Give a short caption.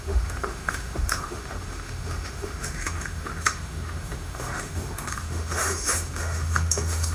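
Close-up wet eating sounds of a person tearing and chewing a whole cooked octopus: sticky chewing and sucking with scattered clicks and smacks.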